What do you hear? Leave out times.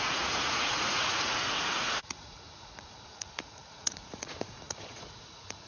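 Fire-heated rocks hissing and sizzling in water in a bark container: stone boiling, the hot stones bringing the water toward a boil.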